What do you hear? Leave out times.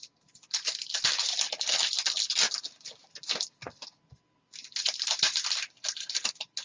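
Foil trading-card pack wrappers being torn open and crinkled, in irregular bursts of crackling with short pauses between them.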